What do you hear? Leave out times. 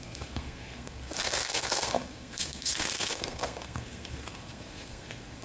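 Crinkly wrapper of a trading-card booster pack being torn open and crumpled.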